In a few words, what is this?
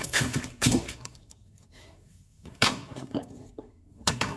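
hacksaw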